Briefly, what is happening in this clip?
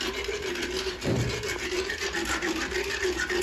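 Motorized dental float running against a horse's teeth, a steady whirring hum as the teeth are filed down.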